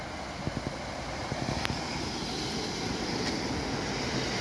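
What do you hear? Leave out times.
Class 730 Aventra electric multiple unit running through the station without stopping.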